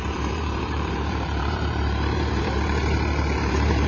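Farmtrac 60 tractor's diesel engine running steadily under load while it pulls a working rotavator through the soil, with a steady low hum and a dense noise above it. The engine holds its speed without stalling, even with the extra weight of men riding on the implement.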